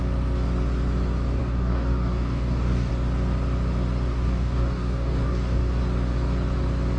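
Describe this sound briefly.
An engine running steadily at a constant speed.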